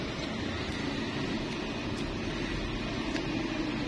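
Steady street traffic noise, an even rumble and hiss with no distinct events.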